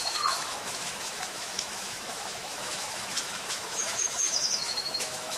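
A songbird singing the same short phrase twice, about four seconds apart: a high note, a quick trill, then a lower steady note.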